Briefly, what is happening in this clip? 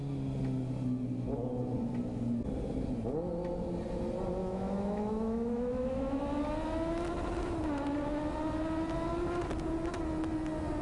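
Kawasaki Z900's inline-four engine with a loud aftermarket slip-on exhaust can, heard from the rider's seat while riding through the gears.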